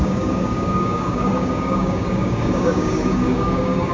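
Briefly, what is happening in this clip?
Comeng electric suburban train pulling out of the station, its motor whine slowly rising in pitch as it gathers speed over a steady hum.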